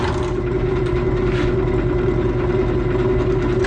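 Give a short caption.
Jet 1236 wood lathe running at low speed with a steady hum while a bowl gouge cuts an out-of-round Leyland cypress blank, the tool hitting the flat spots in a fast, even chatter.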